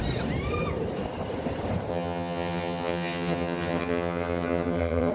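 Expedition Everest roller coaster train running along its track with a loud, steady rumble. A short, high squeal rises and falls about half a second in.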